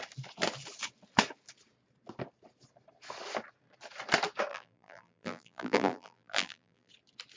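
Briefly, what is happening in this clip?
Trading card packaging being torn open and handled: irregular bursts of tearing and crinkling wrapper, with cards rustling as they are sorted.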